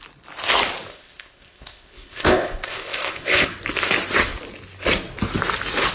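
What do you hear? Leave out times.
Glossy slime mixed with small foam beads being squished, stretched and pressed by hands: irregular crackles and sharp pops, with a couple of brief quiet pauses.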